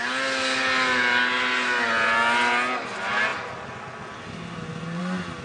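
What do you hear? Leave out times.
Snowmobile engines.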